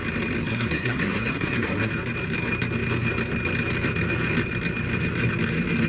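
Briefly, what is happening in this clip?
A.D. Vance No. 12 blacksmith drill press, driven by an electric motor, running steadily with a hum and a high whine as its bit is fed down by hand into metal and begins to cut.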